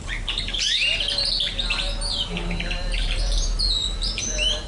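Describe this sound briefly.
Nine-month-old domestic canary singing: a varied run of chirps and rising and falling whistled notes, with a few louder sharp notes scattered through it.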